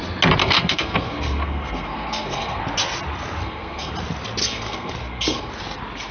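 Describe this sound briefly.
Footsteps and a wooden garden gate being handled, over a steady low rumble.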